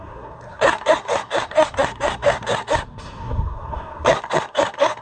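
Airsoft rifle fired in rapid single shots, about four to five a second: one string of about ten shots, a pause, then a second string starting near the end.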